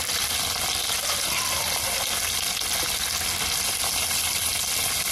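Tiger prawns frying in hot oil in a pan: a steady sizzle with scattered small pops and crackles.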